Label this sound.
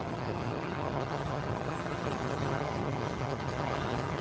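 ambience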